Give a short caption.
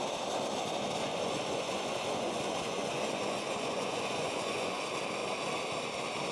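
Homemade copper coil jet alcohol stove burning steadily under a pan of water with a busy roar, a bit like a petrol or gas stove. Its maker suspects the extra noise is partly vapour escaping where the copper pipe passes through the lid.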